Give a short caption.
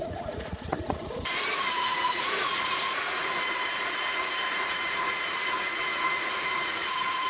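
Electric belt sander running on hardwood boards.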